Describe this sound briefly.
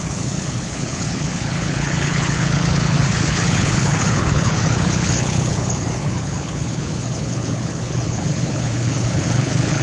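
A motor engine running steadily with a low hum, gradually growing louder.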